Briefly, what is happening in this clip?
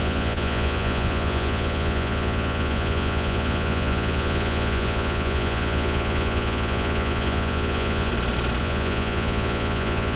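Home-movie film projector running, giving a steady, even motor hum and whir with no change in pace.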